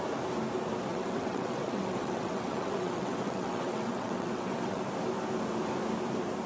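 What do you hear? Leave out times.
Rice mill machinery running: a steady, dense rushing noise of milling and grading machines with grain moving through them, over a constant low hum.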